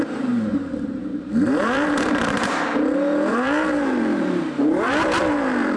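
Lamborghini Huracan's V10 engine revved several times through a Kline exhaust system, its pitch rising and falling with each blip.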